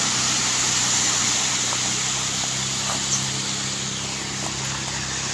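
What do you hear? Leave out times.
Steady seaside ambience.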